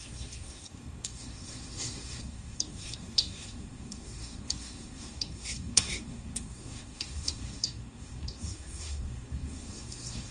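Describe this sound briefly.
Pocketknife blade stroked across a small handheld whetstone: faint, repeated scraping strokes with short pauses between them.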